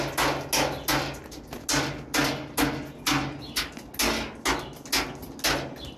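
Toddler banging a small object on the metal mesh shelf of a patio table: a string of sharp knocks at an uneven pace, about two to three a second, each ringing briefly.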